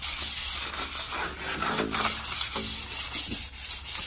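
Sandpaper rubbed by hand over a six-inch PVC pipe in repeated back-and-forth strokes, scuffing the plastic surface so that spray paint will stick.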